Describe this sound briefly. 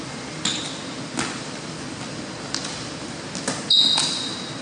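Volleyball drill on a hardwood gym court: a few scattered slaps and thuds of the ball and feet.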